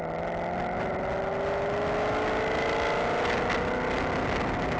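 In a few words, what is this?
car exhaust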